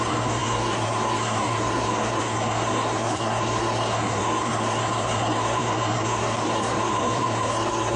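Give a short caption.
Steady hum and hiss of a running fan-type appliance, with a steady mid-pitched whine.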